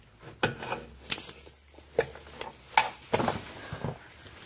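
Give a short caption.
Gloved hands working an old, oil-damaged rubber steering rack boot off the rack: irregular rubbing and rustling with scattered clicks.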